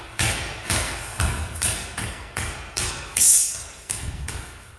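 A ball dribbled by hand on a wooden sports-hall floor: steady bounces about two a second, each ringing briefly in the echoing hall, with one harder bounce about three and a half seconds in.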